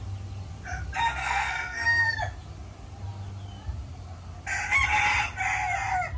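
A rooster crowing twice, each crow about a second and a half long and ending in a falling pitch, over a steady low rumble.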